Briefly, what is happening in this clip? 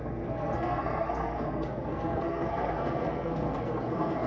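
Heljan O gauge Class 37 model locomotive running towards the tunnel mouth, a steady engine-like drone with faint scattered clicks, growing slightly louder as it approaches.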